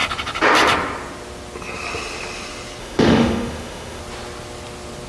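Workshop handling noise: a few small clicks and a short rushing noise about half a second in, then a single sharp knock at about the middle as a tube and transmission parts are handled on a steel workbench.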